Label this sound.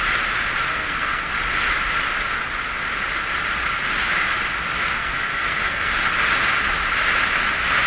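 bicycle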